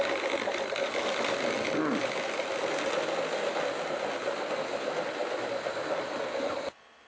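Electric model railway locomotive running along the track: a steady motor whirr with wheels rattling over the rails. It cuts off suddenly near the end.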